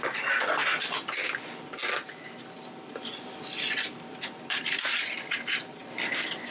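Flat rattan reed lashing being worked around a basket rim: irregular soft scrapes, rustles and small ticks, with a longer rasping pull of the reed through the weave about three and a half seconds in.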